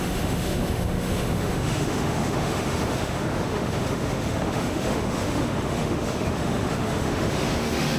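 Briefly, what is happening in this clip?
Rigid inflatable boat underway, its engine running steadily under heavy wind buffeting on the microphone and the rush of water.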